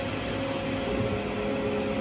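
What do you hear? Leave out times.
Steady mechanical hum inside the cab of a standing Schoma maintenance locomotive.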